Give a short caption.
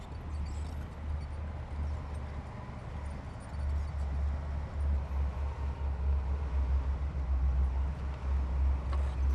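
Heavy diesel construction machinery running.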